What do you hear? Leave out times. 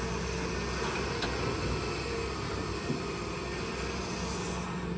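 Large hydraulic excavator's diesel engine running steadily under working load, with a few sharp knocks.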